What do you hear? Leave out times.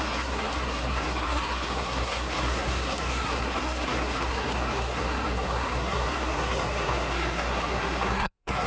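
Class 52 'Western' diesel-hydraulic locomotive D1041 'Western Prince', its twin Maybach engines running steadily with a high whistle over the engine note.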